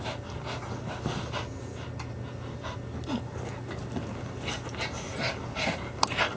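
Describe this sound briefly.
Two small dogs play-fighting, with quick irregular panting and huffing breaths.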